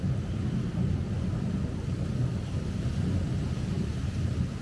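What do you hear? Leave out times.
Farm machinery running steadily while loading onions, a continuous low rumble with an even noisy hiss above it.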